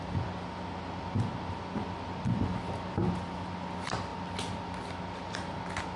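Playing-size fortune-telling cards being handled on a table: about ten scattered short clicks and taps, irregularly spaced, as cards are drawn and laid down. A faint steady hum runs underneath.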